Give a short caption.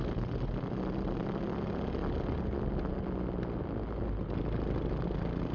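Go-kart engine heard from on board, pulling away and running round the track, its pitch climbing and dropping again and again as the throttle opens and closes through the corners.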